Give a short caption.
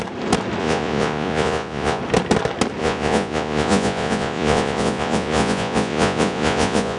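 Aerial fireworks display in a rapid barrage.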